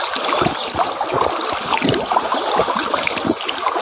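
Shallow, pebbly forest stream trickling, with hands scooping and splashing in the water in many small splashes.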